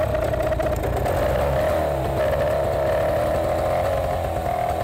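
Small two-stroke outboard motor running steadily at a fast idle, just revived after being submerged and cleared of water. It is run on the stand with no cooling water hooked up.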